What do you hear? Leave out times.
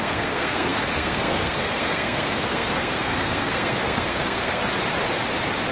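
Whitewater rushing through a dam spillway and churning down the river below it: a loud, steady rush of water that holds without a break.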